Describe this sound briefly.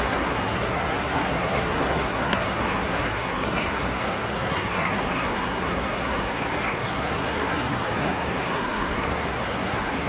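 Outdoor ambience.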